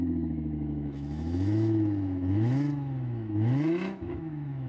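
Nissan GT-R R35's twin-turbo V6 breathing through an Armytrix aftermarket exhaust, revved at standstill. It starts at high revs and sinks back, then is blipped three times, each rev climbing and dropping away.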